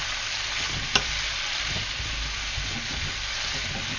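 Chopped red and green peppers and garlic sizzling steadily in olive oil in a frying pan while being stirred with a wooden spatula, cooking down until soft. A single sharp click about a second in.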